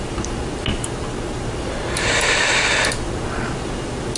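A computer mouse clicking once, sharply, about a second in, with a few faint ticks around it. A soft hiss lasting about a second follows midway.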